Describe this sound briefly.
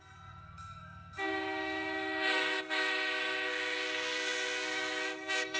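Restored Nathan Airchime K3L three-chime train horn blowing its chord on compressed air.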